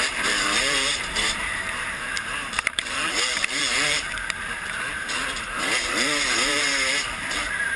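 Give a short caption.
Dirt bike engine being ridden hard, its pitch rising and falling again and again as the throttle is worked, over a steady high hiss.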